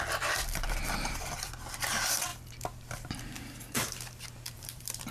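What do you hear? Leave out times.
Wrapper of a baseball card pack tearing and crinkling as it is opened by hand, with cards clicking and sliding against each other.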